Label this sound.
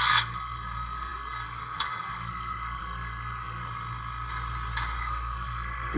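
model locomotive sound decoder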